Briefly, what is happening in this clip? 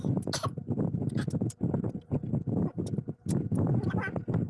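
Close-up crunching and chewing of unripe carabao mango slices, an irregular run of crisp bites and chews.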